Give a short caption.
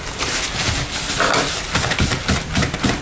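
Rustling and rubbing of a cloth being handled and wiped for cleaning, with irregular light scrapes and taps.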